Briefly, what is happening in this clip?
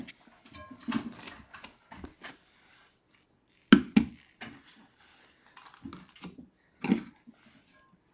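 Irregular knocks, taps and scrapes as cat food bowls are picked up and set down on mats and a wooden floor.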